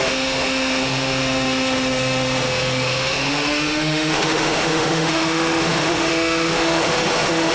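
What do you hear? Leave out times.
Skybug RC plane's motor and propeller, heard from a camera under the wing in flight.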